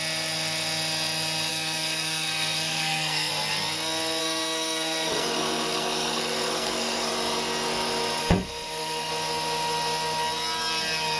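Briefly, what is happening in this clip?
CNC gantry milling machine's spindle and end mill cutting aluminium: a steady mechanical whine made of many tones, whose pitches change several times as the machine moves.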